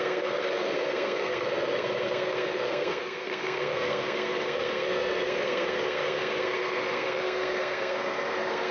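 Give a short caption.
Electric hand mixer running steadily with a constant whine as its beaters whisk the lemon mousse mixture in a bowl, with a few knocks along the way.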